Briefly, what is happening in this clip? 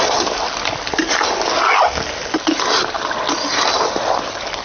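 A metal spatula scrapes and stirs spice-coated chicken pieces around a steel kadhai in quick, irregular strokes, with the masala sizzling as it fries (bhuna) over the fire.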